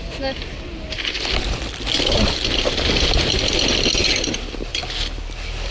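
Bicycle tyres rolling and scraping over packed snow, loudest between about one and a half and four seconds in, with a single knock shortly before and wind rumbling on the microphone throughout.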